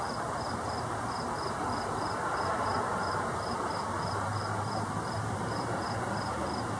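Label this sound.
cricket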